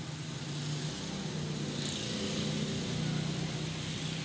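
A motor running steadily, a continuous low droning hum.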